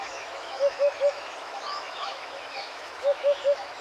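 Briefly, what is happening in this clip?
Forest bird chorus.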